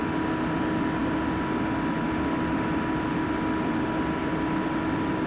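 An engine running steadily: a constant, unchanging drone with a couple of held steady tones in it.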